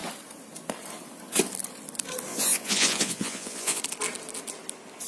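Irregular rustling and crinkling with scattered knocks and taps from handling a bunch of flowers and picking up the camera, busiest around the middle.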